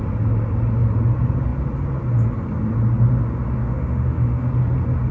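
Steady low rumble of room background noise, with nothing sudden standing out.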